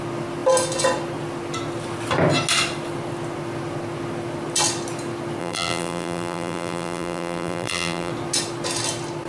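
A spoon knocking and scraping against a glass mixing bowl and a steamer pot as a rice-and-vegetable mixture is scooped into a couscoussier. There are about nine sharp clinks at irregular spacing, the loudest about two and a half seconds in, over a faint steady hum.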